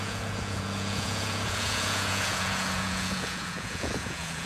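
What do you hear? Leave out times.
Huber-Warco motor grader's engine running steadily under load as it grades a dirt street, its pitch shifting a little.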